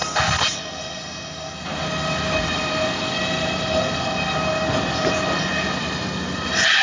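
Large circular saw on a breast bench sawing decking timber: a loud cut ends about a second in, then the blade spins free with a steady whine, and a second short cut near the end stops abruptly.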